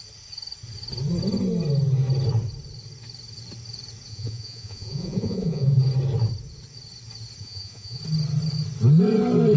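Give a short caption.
Male lion roaring.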